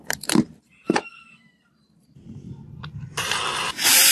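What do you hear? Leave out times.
Small clicks, taps and rattles of plastic and metal power-tool parts being handled.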